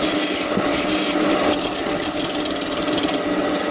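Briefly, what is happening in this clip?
Turning tool cutting a spinning green oak blank on a wood lathe: a steady rasping hiss as shavings come off, over the lathe's running hum.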